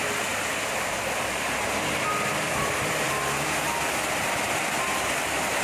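Shallow rocky stream rushing over boulders and small stepped cascades: a steady hiss of flowing water.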